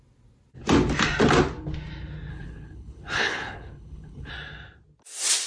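A few sharp knocks about half a second in, like a phone being handled, then short breathy gasps or exhales from a woman and a final breathy hiss near the end.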